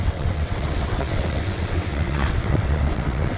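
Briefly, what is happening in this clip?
Speedboat running at speed: a steady engine drone under water rushing past the hull, with wind buffeting the microphone.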